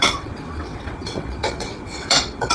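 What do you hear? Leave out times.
Cutlery and dishes clinking during a meal: scattered sharp clicks of a fork and spoon against plates, a few at a time.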